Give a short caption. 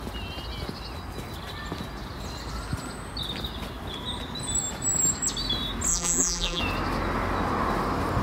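Outdoor street ambience.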